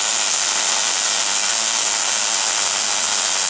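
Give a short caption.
MIG welding arc with the wire feed turned up to 300, too fast for the voltage.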